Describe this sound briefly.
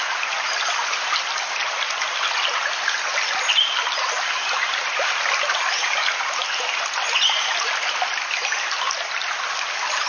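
Steady trickling and running of a small stream.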